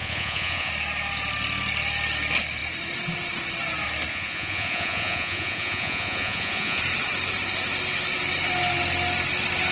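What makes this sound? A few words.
tractor engine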